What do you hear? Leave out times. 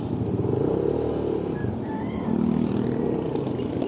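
A motorcycle engine running at low speed in stop-and-go traffic, its revs rising and falling gently as it moves off and slows.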